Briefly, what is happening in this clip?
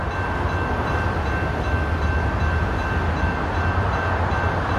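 Diesel freight locomotives running.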